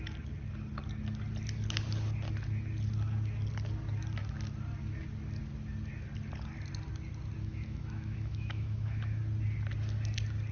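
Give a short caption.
Pop Rocks candy being chewed in the mouth: faint, irregular crackling pops and chewing.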